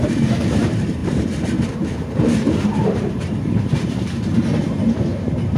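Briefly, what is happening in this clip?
Passenger express train rolling out of a station and picking up speed: coach wheels clattering over rail joints and points, the clatter growing louder, heard from an open coach doorway.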